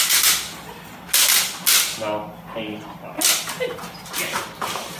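A split training stick, the kind used to agitate dogs in bite work, cracking sharply again and again in irregular clusters, loudest near the start, about one and a half seconds in and about three and a half seconds in.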